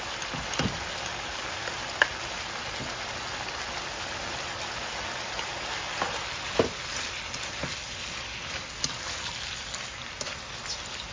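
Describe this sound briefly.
Chicken, loofah and black fungus stir-frying in a nonstick wok with oyster sauce: a steady sizzle that slowly fades.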